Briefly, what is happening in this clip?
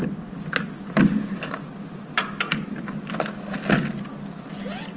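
Art supplies being handled at a desk.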